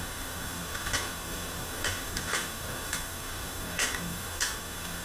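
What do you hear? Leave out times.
Small hand tool and plastic robot-chassis parts clicking and ticking.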